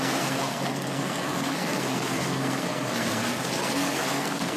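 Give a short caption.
Jet ski engines running out on the river, their drone shifting up and down in pitch. Under them is a steady wash of choppy water.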